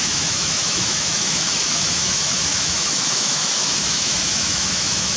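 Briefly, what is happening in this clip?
Steady outdoor rushing noise, even and unbroken.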